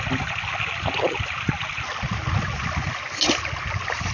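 Shallow stream water running and trickling through a mosquito net held across a ditch, with a low rumble underneath. One short, sharp sound about three and a half seconds in as the net is gathered out of the water.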